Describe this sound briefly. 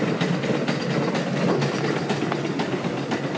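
A vintage road roller running steadily as it approaches and drives past.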